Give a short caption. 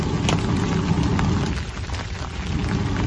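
Steady rain pattering on a tarp, with scattered drips, while breath is blown through a fire-blowing pipe into a small wood-burning stove.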